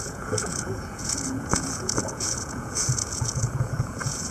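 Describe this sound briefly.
Underwater ambience of a scuba dive: a diver's regulator breathing, with repeated hissing breaths and rushing swells of exhaled bubbles.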